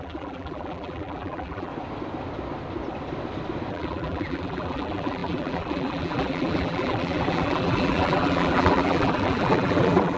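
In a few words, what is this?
diesel train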